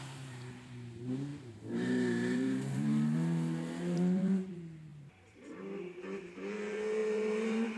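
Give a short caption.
BMW E30 318is rally car's four-cylinder engine driven hard, revving up and dropping back at each gear change as the car passes at speed.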